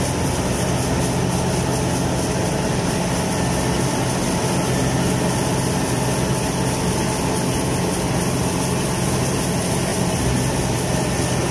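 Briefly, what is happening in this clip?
Kubota rice combine harvester's diesel engine running steadily at a constant speed, a low, even drone that does not change.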